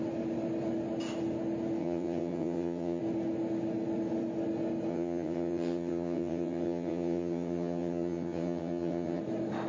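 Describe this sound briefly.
Steel-profile roll-forming line running, a steady machine hum with one strong tone, and a few faint clicks.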